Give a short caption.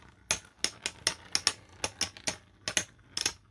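Two 3D-printed plastic Beyblade spinning tops clashing again and again in a plastic stadium.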